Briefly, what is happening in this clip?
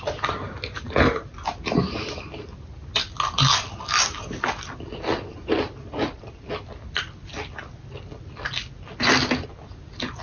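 Close-miked eating: crunchy snack food being bitten and chewed, an irregular run of sharp crunches with short pauses between bites.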